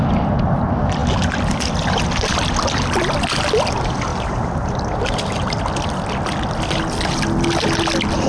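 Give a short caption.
Stream water running steadily.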